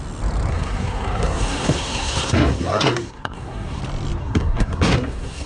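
Dirt jump bike tyres rolling on a concrete skatepark, then a sharp landing impact about two seconds in, followed by a short shout. Another knock comes near the end.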